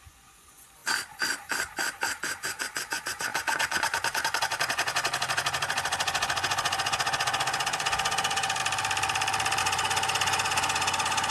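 Toy oscillating steam engine starting up. About half a second in, its cylinder begins puffing steam exhaust with each stroke, speeding up over a few seconds into rapid, steady chuffing as the flywheel spins up.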